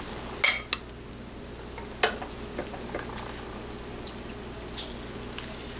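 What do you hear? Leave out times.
A serving spoon knocking and clinking against a pot and a ceramic plate as cooked turkey wings are lifted out: a scattered series of sharp clinks, some briefly ringing.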